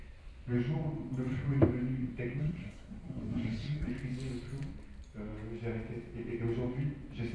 Ground floor of the museum's library, French photographer Antoine DAgata lectures, Museum curator to ask questions and share, Binaural recordings, Sony PCM D50 + Soundman OKM II
Taipei City, Taiwan, 2 November, 15:32